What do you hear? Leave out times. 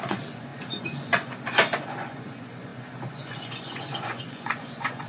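Kitchen clatter of a bowl and pot being handled.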